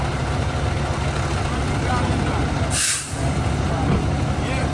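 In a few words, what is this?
fire truck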